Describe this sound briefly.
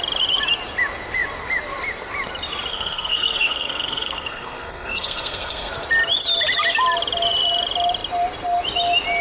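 Rainforest ambience: many birds calling together, with quick chirps, short whistled phrases and a lower rapid series of evenly spaced notes repeated now and then. A steady high insect buzz runs underneath.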